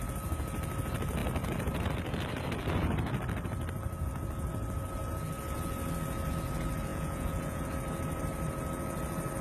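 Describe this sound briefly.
Steady helicopter engine and rotor noise heard from on board.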